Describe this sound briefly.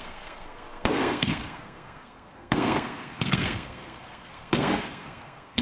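Professional fireworks display.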